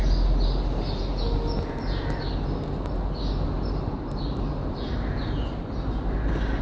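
Small birds chirping, a string of short falling high notes a couple of times a second, over a steady low rumble.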